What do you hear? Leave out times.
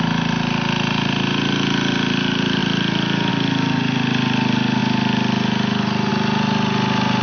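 1959 David Bradley Suburban garden tractor's small engine running steadily on a replacement carburetor, its pitch dipping and rising a little a few times as the tractor is driven.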